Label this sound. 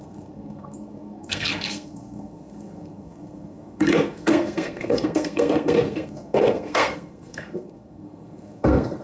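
water splashing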